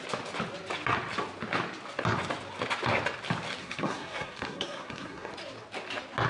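A basketball bouncing on a paved outdoor court: a string of irregular sharp thuds, roughly one or two a second.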